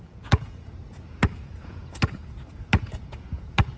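A basketball being dribbled on an asphalt court: five sharp bounces, a little under a second apart.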